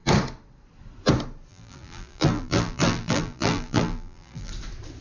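Claw hammer blows on the wooden frame of a canoe seat, knocking staples home. A couple of single strikes, then a quicker run of about six blows from midway on.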